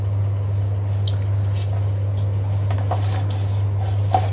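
Steady low electrical hum. Over it come a few faint handling clicks from a clamp meter being set down, and a sharper plastic click near the end as a miniature circuit breaker is switched.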